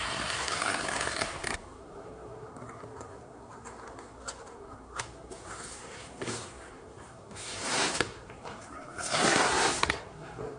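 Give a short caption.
Scratch awl and leather being worked on a cutting mat: scraping and rustling as the leather is marked through a template and the sheets are handled.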